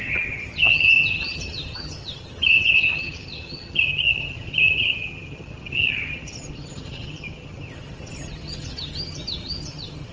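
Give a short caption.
Songbirds singing faintly.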